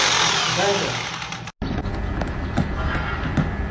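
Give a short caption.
Electric rotary hammer with a chisel bit breaking up a concrete floor.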